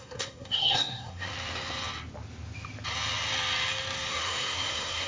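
Toy cat coin bank's small motor whirring as the lid opens and the cat reaches out for the coin, after a couple of clicks as the coin is set on the plate. The whir runs briefly, stops, then starts again about two and a half seconds in and runs longer and louder.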